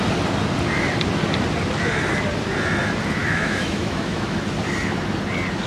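Crows cawing: about six short caws at uneven intervals, over a steady low background noise.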